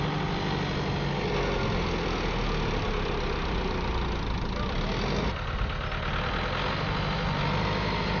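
Kubota tractor's diesel engine running hard under heavy load, straining to pull a trolley loaded with soil through loose sand.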